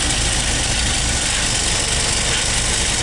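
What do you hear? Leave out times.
Volkswagen Vanagon's engine running steadily at low revs as the van crawls over steep slickrock.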